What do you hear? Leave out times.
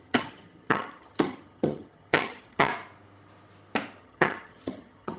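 A hand tapping books laid out on a worktop one after another: twelve short knocks in two runs of six.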